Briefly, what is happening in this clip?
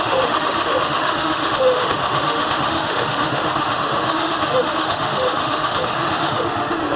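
Old John Deere two-cylinder tractor engine running at idle, its beat steady and even.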